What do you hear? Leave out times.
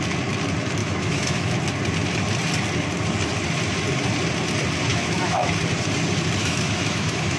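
Steady rushing of a lit gas burner and vermicelli frying in a nonstick wok, with a few light knocks of a wooden spatula against the pan.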